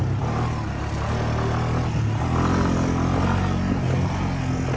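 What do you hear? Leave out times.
Honda Recon utility ATV's single-cylinder four-stroke engine running under a rider, its pitch rising and falling several times as the throttle is opened and let off.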